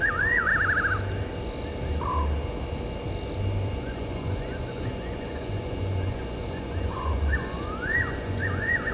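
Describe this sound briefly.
Night bush ambience: insects chirring in a steady, fast-pulsing high trill.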